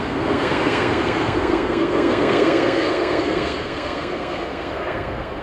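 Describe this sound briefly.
Boeing 787-10 jet airliner on final approach with landing gear down, its engines at low approach thrust.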